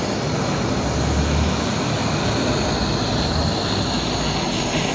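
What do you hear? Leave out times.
Gas torch flame hissing steadily as it heats a washing-machine transmission housing, expanding the metal so the bushing can be freed.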